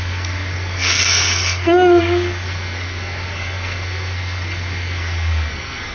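A woman's breath out through the nose, then a brief hummed vocal sound about one and a half seconds in, over a steady low hum that stops near the end.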